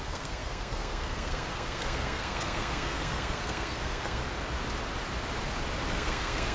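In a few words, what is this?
wind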